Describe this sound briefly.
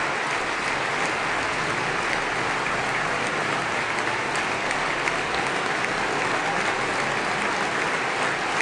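A large assembly of members of parliament applauding steadily for nearly half a minute.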